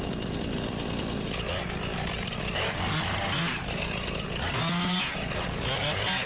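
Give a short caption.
Gas chainsaw running and revving up and down as it cuts brush, with a steady low engine hum underneath.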